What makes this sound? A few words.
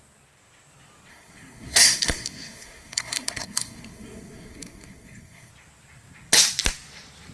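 air rifle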